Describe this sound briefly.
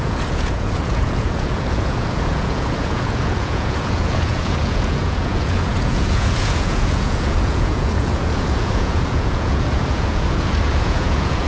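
Small waves washing up on a sandy beach, a steady rush of surf that swells louder now and then as a wave breaks, with wind rumbling on the microphone.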